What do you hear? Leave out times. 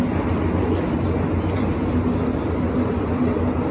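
MTR Island Line M-train running through a tunnel at steady speed, heard from inside the car: a loud, steady rumble of wheels on rails with a constant low hum.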